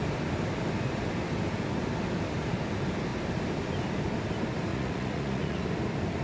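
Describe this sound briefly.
Pacific surf breaking and washing up the beach on an incoming tide: a steady, unbroken rush of wave noise.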